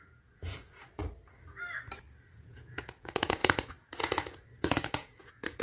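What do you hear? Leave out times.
Hard plastic toy kitchen pieces clicking and clattering as they are picked up, handled and set down, in irregular bursts with a few denser rattling runs.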